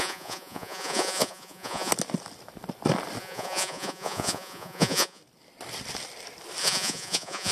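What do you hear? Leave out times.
Footsteps of a hiker scrambling over rock and through low shrubs: irregular crunching and brushing of twigs and branches, with a few brief gaps of near silence.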